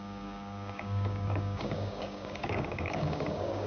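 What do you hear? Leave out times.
TT-scale model Köf shunting locomotive running under analog power.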